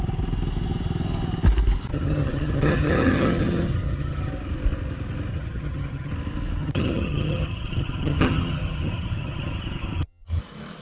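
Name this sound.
dirt bike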